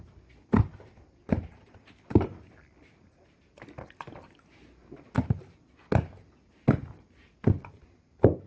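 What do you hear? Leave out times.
Wooden pestle pounding boiled cocoyam paste for achu in a wooden mortar.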